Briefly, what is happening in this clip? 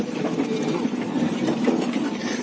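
BharatBenz diesel truck running along a rough gravel road, heard from inside the cab: a steady low engine hum with scattered rattles and knocks from the cab jolting over the unpaved surface.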